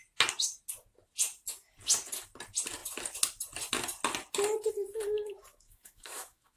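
Scattered clicks and taps of a spoon and plastic tubs being handled while green foam balls are stirred into homemade slime, with a brief voice sound about four and a half seconds in.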